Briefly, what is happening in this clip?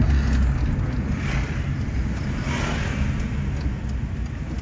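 Car driving, heard inside the cabin: a steady low engine and tyre rumble, with four or five short swells of noise as oncoming motorbikes pass.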